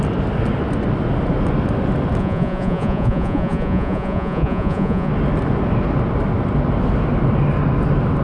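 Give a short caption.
Madrid Metro train running with a steady low rumble that holds level throughout, with faint steady tones above it.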